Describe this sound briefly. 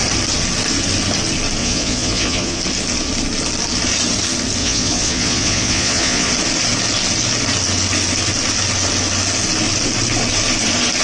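Fried black pomfret pieces sizzling steadily in hot oil in a kadai, with light scrapes and taps of a wooden spatula in the pan as the finished fish is lifted out.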